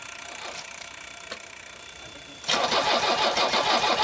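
Mercedes-Benz W123 sedan's engine being started after sitting for several months: a quiet pause, then, a little under three seconds in, a sudden loud, even, rapid beat as the engine turns over.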